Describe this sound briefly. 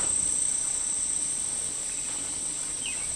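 Steady, high-pitched chorus of insects trilling continuously at the lakeshore.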